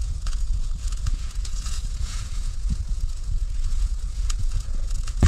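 Small wood fire crackling faintly, with scattered sharp pops over a low hiss. Just before the end a louder, low sound comes in.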